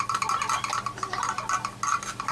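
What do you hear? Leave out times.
Metal cans of two-part epoxy resin clinking and tapping as one is tipped and emptied into the other, with many sharp clicks and a scraping sound. A steady low hum runs underneath.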